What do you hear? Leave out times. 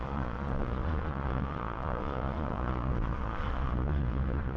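Wind rushing over the microphone of a camera carried on a moving bicycle, with a steady low rumble of road and tyre noise and cars driving past in the next lanes.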